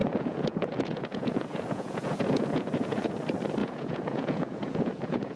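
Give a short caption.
Wind buffeting a microphone held out of the window of a moving train, over the steady running noise of the train on the rails.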